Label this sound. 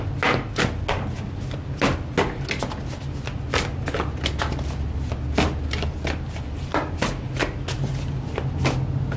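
playing cards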